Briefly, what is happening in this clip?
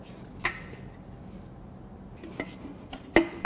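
Socket wrench and hand tools working the connecting-rod cap bolts of a Toyota 1GR-FE V6 bottom end: sharp metallic clicks and clanks with short ringing.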